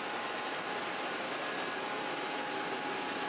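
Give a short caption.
Matsuura RA1 CNC vertical machining center powered up and running.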